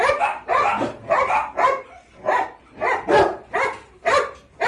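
A dog barking repeatedly: about a dozen barks, two or three a second.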